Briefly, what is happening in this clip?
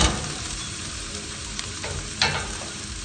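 Chicken pieces sizzling in a hot nonstick frying pan while a wooden spatula stirs them, with a few sharp knocks of the spatula against the pan.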